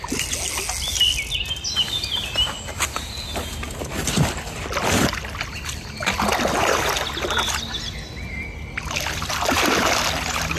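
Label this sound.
fish splashing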